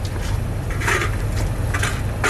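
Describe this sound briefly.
A few short knocks and rustles inside a pickup truck's cabin.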